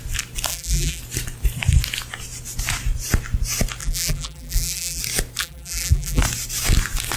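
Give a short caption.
Oval makeup brushes rubbed and tapped against a microphone's metal mesh grille, close up: a dense scratchy rustle full of sharp irregular clicks.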